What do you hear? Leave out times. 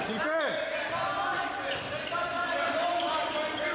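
Sounds of a basketball game in a gym: the ball bouncing on the hardwood court and sneakers squeaking, with players' and spectators' voices calling out over the echoing hall.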